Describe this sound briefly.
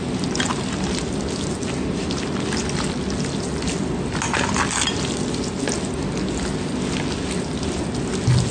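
Kitchen utensils and dishes clinking and knocking now and then, about five separate times, over a low steady hum.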